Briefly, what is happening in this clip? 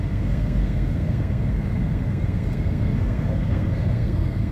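Steady low rumble of jet airliner cabin noise on descent, the engines and rushing airflow heard from inside the cabin, with a faint high steady whine.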